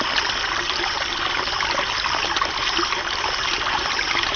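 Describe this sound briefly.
Water pouring from a bamboo spout onto stones, a steady splashing stream.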